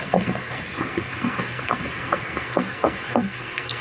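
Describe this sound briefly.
Soft wet stirring of whipped cream being folded into a creamy batter with a spatula in a glass bowl, with a scatter of light clicks and taps, over a low steady hum.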